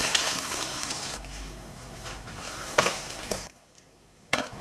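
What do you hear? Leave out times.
Plastic grocery packaging and bags crinkling and rustling as groceries are handled and unpacked, with short knocks as jars and packs are set down on a wooden counter.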